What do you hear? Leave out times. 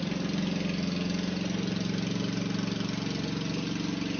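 Simplicity lawn tractor's 16 hp Kohler engine running steadily without stalling as the tractor is driven around.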